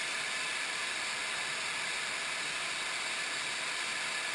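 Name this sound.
jet cockpit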